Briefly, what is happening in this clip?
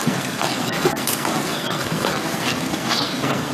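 A ridden horse's hoofbeats on the soft dirt footing of an indoor arena at a slow gait, an irregular series of dull knocks.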